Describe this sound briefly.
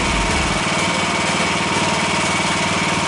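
Chinese mini excavator's small engine idling steadily, with a thin steady whine over it.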